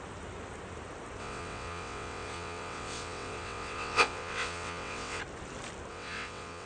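A metal spoon clinks once, sharp and loud, against a black iron cooking pan about halfway through, followed by a few soft clicks and scrapes of utensils in the pan over a steady background hiss.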